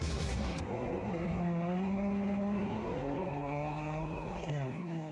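A Chevrolet Nova's engine revving hard through a burnout, its pitch held high and slowly climbing, then dropping away near the end.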